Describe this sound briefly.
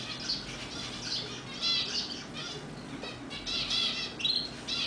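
Roller canary singing: short, fast-trilled phrases repeated over and over with brief gaps, broken by sharp clicks.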